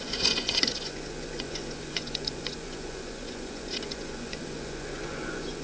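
Blue tit pecking and scrabbling among sunflower seeds and mealworms on the floor of a wooden bird-box feeder: sharp taps and clicks, a quick flurry about half a second in, then single taps every second or so.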